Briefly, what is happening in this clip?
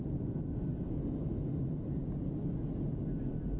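Steady cabin roar inside a Boeing 737-700 on descent: the wing-mounted CFM56-7B jet engine and the airflow over the fuselage. A faint high whine comes and goes over the deep, even rumble.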